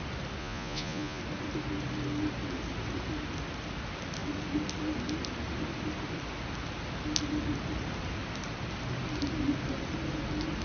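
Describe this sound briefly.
Steady rain falling on wet asphalt pavement, with sharp ticks from single drops landing close by. A low, wavering hum runs underneath.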